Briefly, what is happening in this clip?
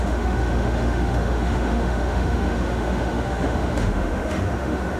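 Steady machine hum and hiss with a thin steady high whine, like a room fan or air conditioner running.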